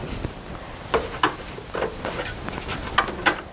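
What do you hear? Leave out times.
Scattered light clicks and knocks of a hand tool and parts being handled while refitting the plastic gas tank on a Toro S200 snowblower.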